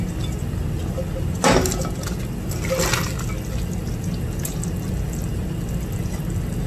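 Chopped vegetables tipped from a glass bowl into a pot of broth, splashing in, over a steady low hum. One sharp knock comes about one and a half seconds in.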